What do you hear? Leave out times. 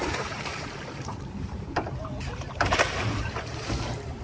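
Water splashing as a hooked barramundi thrashes at the surface beside the boat and a landing net is pushed into the water after it. There are several splashes.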